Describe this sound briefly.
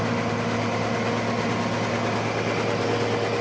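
Fiat 180-90 tractor's diesel engine running steadily under load, pulling a reversible plough through stubble.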